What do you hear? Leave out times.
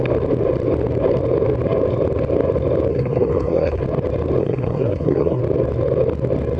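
Steady, muffled rush of wind and tyre rumble picked up by a camera mounted on a road bike riding in a racing pack.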